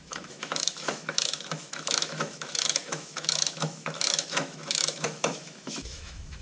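Socket ratchet wrench clicking in repeated quick strokes, about two a second, as it backs out the large bolt at a scooter's rear wheel arm; the clicking stops shortly before the end.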